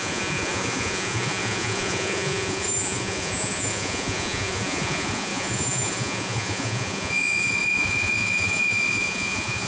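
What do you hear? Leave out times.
Steady background vehicle noise.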